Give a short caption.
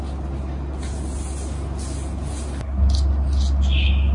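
A straw broom swishing over a hard tiled floor, a few soft strokes over a steady low hum.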